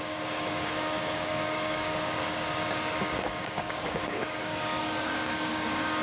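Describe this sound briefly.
Steady electrical hum with several faint steady tones from a running induction heater rig heating a can of water.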